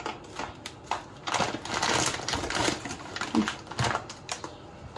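Dry pasta clattering as it is shaken out of its opened plastic packet, a rapid uneven run of small hard clicks, busiest about two seconds in.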